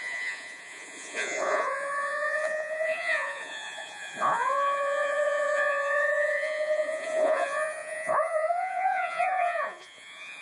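A chihuahua howling: a run of long, drawn-out howls, each starting with an upward swoop and holding a wavering pitch. The howling stops about nine and a half seconds in.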